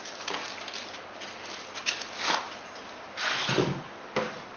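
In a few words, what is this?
plastic bag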